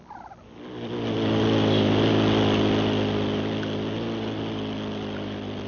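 A motor's steady low hum on one unchanging pitch, swelling about a second in and slowly fading.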